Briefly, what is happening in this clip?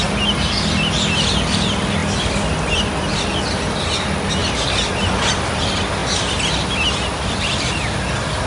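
A flock of Javan mynahs calling, many short overlapping calls throughout, over a steady low background rumble.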